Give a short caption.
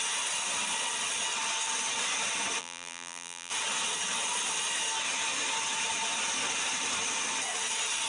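Large sawmill band saw running and cutting lengthwise through a log fed along its steel table: a steady, loud sawing noise with a constant hum underneath.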